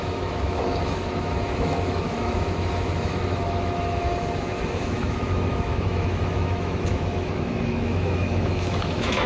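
Heavy diesel engines of a John Deere excavator and a 310E dump truck running steadily while the excavator loads the truck. Near the end, rocks and dirt start clattering into the dump bed.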